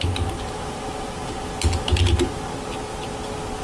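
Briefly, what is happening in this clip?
Computer keyboard keys clicking as a short word is typed, in three quick bursts of keystrokes.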